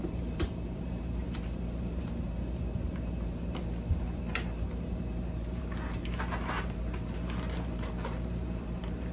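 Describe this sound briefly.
A Bell Qualifier full-face motorcycle helmet being pulled on over a balaclava and settled on the head: faint rustling, scraping and a few soft clicks, over a steady low hum.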